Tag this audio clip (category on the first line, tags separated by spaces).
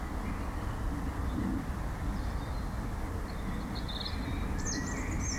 Soundscapes > Nature
alice-holt-forest soundscape field-recording meadow phenological-recording nature raspberry-pi natural-soundscape